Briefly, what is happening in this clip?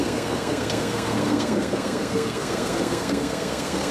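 Gravy sizzling in a pan over a gas flame while a metal ladle stirs and scrapes through it, with occasional sharp taps of ladle on pan.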